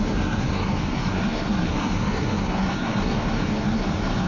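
Large engine idling steadily: a constant low hum over a dense rushing noise.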